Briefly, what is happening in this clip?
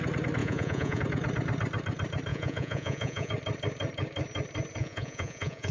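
Kubota ER65 single-cylinder diesel engine running through a short straight stainless exhaust pipe, with a steady pop-pop exhaust beat.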